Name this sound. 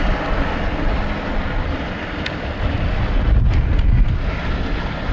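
wind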